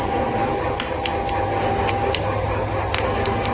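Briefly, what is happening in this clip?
Wood-pulp molding machine running: an embossing roller turns over the paste strip with a steady low hum. Irregular sharp ticks sound throughout.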